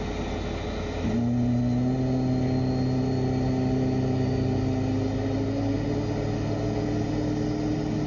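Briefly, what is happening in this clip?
CFM International LEAP-1B turbofan engine of a Boeing 737 MAX 8 starting up: a steady hum with a faint rising high whine.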